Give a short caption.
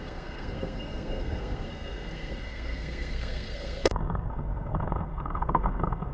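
Street traffic heard from a moving bicycle: a van and a car going past close by, with steady road noise and low rumble.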